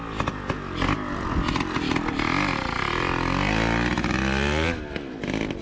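Motorcycle engine running after being kick-started, uneven at first, then revved so that its pitch climbs and falls for a few seconds before easing off about four and a half seconds in.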